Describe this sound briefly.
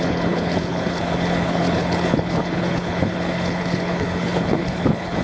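Motorcycle engine running at a steady cruise, a constant low drone under wind buffeting the microphone and tyre and road rumble.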